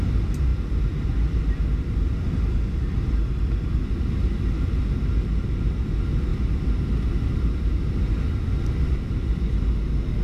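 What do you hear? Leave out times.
Cabin noise of a Boeing 737-800 on final approach, heard from a window seat beside the wing: its CFM56 jet engines and the airflow make a steady, deep rush that does not change.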